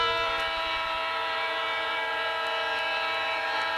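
Multi-chime air horn of an approaching Wisconsin Central diesel locomotive sounding one long, steady chord. It starts just after the opening, over a low engine rumble.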